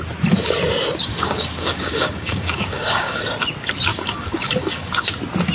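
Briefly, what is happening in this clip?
Eating sounds: instant noodles being slurped and chewed, with many short wet mouth clicks and lip smacks scattered throughout. A steady high-pitched hiss runs underneath.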